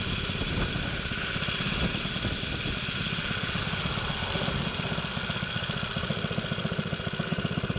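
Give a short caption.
A DIY moped's 49cc engine heard while riding.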